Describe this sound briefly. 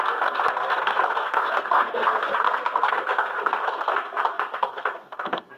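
Audience clapping.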